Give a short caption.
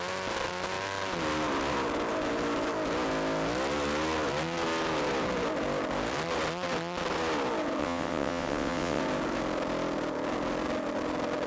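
Dirt bike engine, a Honda CR250 two-stroke, running hard and revving up and down over and over as the bike is ridden through snow.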